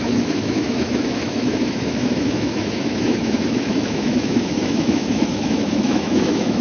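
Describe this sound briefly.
Small waterfall pouring into a rock pool.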